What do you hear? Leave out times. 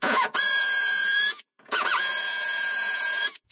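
Power drill drilling holes for wall plugs in brick.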